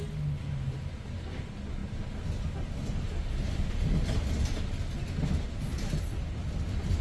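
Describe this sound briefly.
Cabin sound of a 2019 Daewoo NEW BS090 city bus under way.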